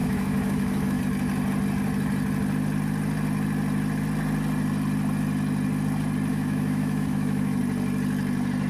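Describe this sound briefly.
Turbocharged car engine idling steadily just after being started, with an even, unchanging note.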